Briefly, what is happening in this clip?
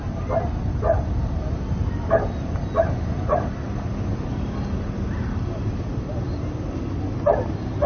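A dog barking in short single barks.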